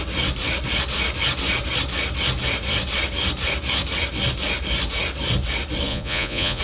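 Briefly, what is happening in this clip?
Cane clarinet reed blank rubbed back and forth by hand on coarse 50-grit sandpaper, flattening its back.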